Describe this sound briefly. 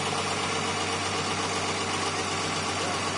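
Diesel engine of an MSRTC bus heard from inside the passenger cabin, running steadily with a low hum.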